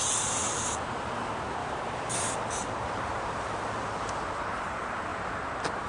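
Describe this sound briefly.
Steady rushing background noise.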